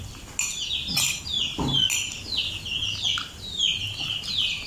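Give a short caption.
A bird chirping over and over in a run of short, falling high notes, with the occasional clink and scrape of a metal spoon on a china plate.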